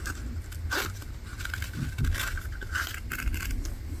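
Scissors cutting small rounded-corner patches out of a sheet of Tear-Aid Type A repair tape with its paper backing: several faint, short snips and rustles of the sheet, the clearest about a second in and again about three seconds in.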